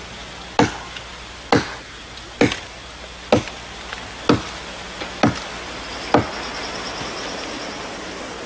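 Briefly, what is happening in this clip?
Stone axe chopping into the trunk of a small tree.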